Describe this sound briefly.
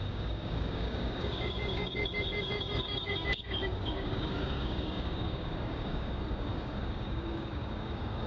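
Motorcycle engine and road noise running steadily in heavy traffic.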